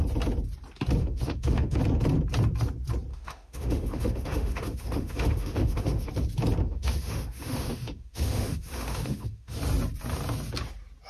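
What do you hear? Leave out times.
Small microfiber paint roller and brush working primer onto a wooden door.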